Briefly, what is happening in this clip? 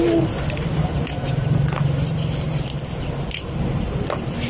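Graham crackers being laid and pressed into a plastic food container: scattered light clicks and taps over a low steady hum.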